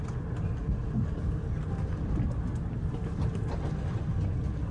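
Steady low rumble of a boat at sea, the outboard motor running with wind on the microphone, and faint light clicks over it.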